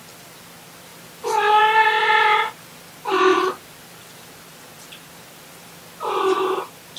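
A domestic cat meowing three times: a long meow about one and a half seconds in, a short one right after it, and another near the end.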